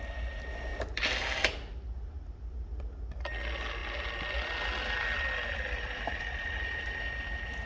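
Milwaukee M12 cordless caulk gun's brushed motor running as it drives the plunger, a steady whine. There is a brief rushing noise about half a second in and a short lull, then the motor starts again about three seconds in and runs steadily.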